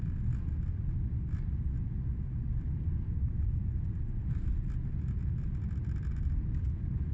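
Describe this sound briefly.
Jet airliner cabin during the takeoff roll: a steady, loud rumble of the engines at takeoff thrust and the wheels on the runway.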